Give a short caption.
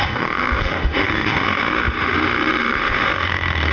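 Race quad's engine at full racing effort, heard from the rider's helmet, its pitch climbing and falling over and over as it revs through the gears, with a few brief drops in level where the throttle is let off.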